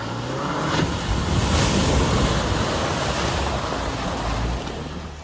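A vehicle driving past on a dirt trail: a faint engine hum under a rushing noise of tyres and wind that swells to a peak one to two seconds in and fades near the end.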